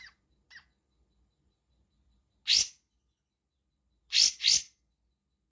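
Caged kapas tembak bulbul giving sharp, harsh besetan calls: very short upward-sweeping notes, two faint ones near the start, one loud one about two and a half seconds in, and a quick loud pair about a second and a half later.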